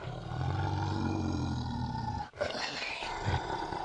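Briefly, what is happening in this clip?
Deep monster growls and roars for a werewolf, in four long stretches, each broken off by a brief silent gap.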